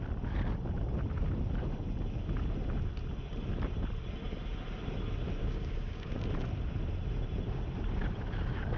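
Wind buffeting the microphone of a GoPro on a moving bicycle: a loud, steady rumble.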